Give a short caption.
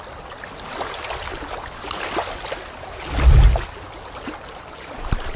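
Wet, gurgling noise from the open mouth during work on braces, with a few sharp clicks as metal dental instruments touch the brackets.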